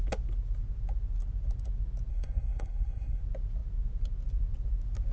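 Light, irregular clicks and taps from fingers and a small tool working on the opened phone's internal parts, about a dozen over a few seconds, the sharpest about a third of a second in. A steady low hum sits under them.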